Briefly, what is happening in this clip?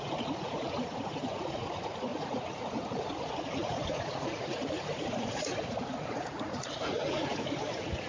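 Spring water trickling over rocks into a pool, a steady running-water sound.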